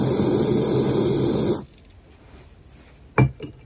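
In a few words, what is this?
gas torch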